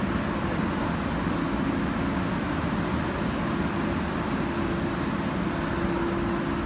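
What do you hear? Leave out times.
Rubber extrusion and hot-air vulcanization oven line running: a steady machine hum over a broad whirring noise.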